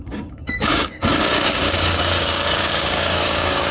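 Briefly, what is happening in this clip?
Reciprocating saw (Sawzall) with a metal-cutting blade cutting through rusted steel exhaust flange bolts.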